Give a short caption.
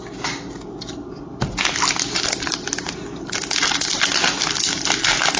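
Plastic Magic: The Gathering play booster wrapper being crinkled and torn open. A few faint clicks come first.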